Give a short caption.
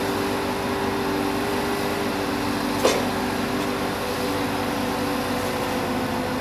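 A 400-tonne mobile crane's engine and hydraulics running with a steady hum made of several held tones.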